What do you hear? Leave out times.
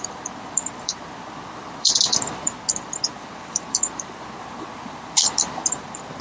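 Computer keyboard keystrokes: light, scattered typing clicks.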